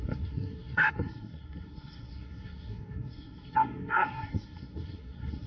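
Two dogs, a whippet and a black-and-white dog, play-fighting. One gives a sharp bark about a second in, and two more barks come close together around four seconds.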